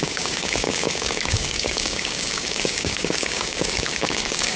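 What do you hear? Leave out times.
Rain falling steadily, with many separate raindrops striking a surface in a dense, uneven patter of sharp little clicks over a hiss.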